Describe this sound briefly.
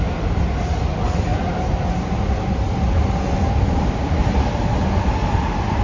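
Hyundai Rotem K-Train electric multiple unit heard from inside the carriage while running: a steady, dense rumble of wheels on track.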